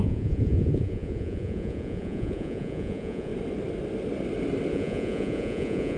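Wind buffeting the microphone and the rolling rumble of a mountain bike riding a muddy dirt trail, loudest in the first second and then steady.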